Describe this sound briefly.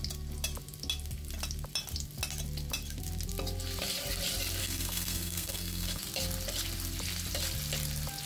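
Sliced shallots and garlic sizzling in hot oil in a metal wok, with sharp clicks and scrapes of a metal spatula against the wok as they are stirred.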